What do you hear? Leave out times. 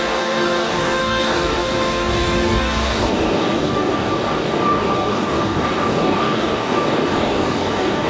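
Steady hum and rumble of a radial forging line's machinery, with several held whining tones.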